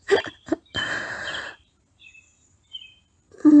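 A woman's short, hiccup-like giggles, then a brief rush of breathy noise, faint high bird chirps, and a long drawn-out 'oh' starting near the end.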